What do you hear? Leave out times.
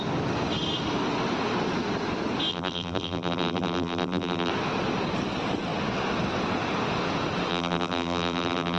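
Steady loud road and wind noise from travelling through city traffic in a moving vehicle, with a few short high-pitched beeps.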